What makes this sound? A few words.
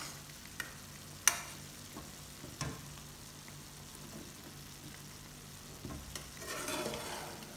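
stirring pan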